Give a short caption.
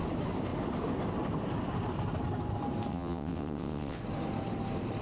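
Class 50 diesel locomotive running slowly past with its train.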